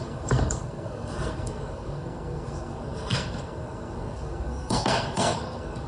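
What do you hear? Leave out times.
Steel spoon scooping powdered sugar into a plastic measuring cup.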